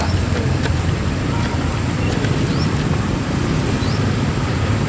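Steady low outdoor rumble, with a few faint, short, high rising chirps.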